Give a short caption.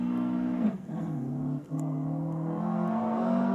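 Rally cars on a gravel stage, engines revving hard and dropping back through gear changes as they pass, one of them a Volvo 940 saloon sliding through a corner. The sound jumps abruptly several times between separate passes.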